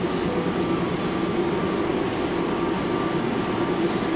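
Plane Train automated people mover at the station platform: a steady mechanical hum with a low drone and a fainter higher tone over it.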